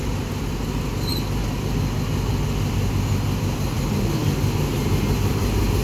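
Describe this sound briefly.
Diesel locomotive engine running with a steady low hum as the train approaches, growing slowly louder.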